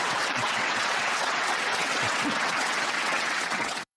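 Studio audience applauding, a dense, steady clatter of clapping that cuts off abruptly about four seconds in.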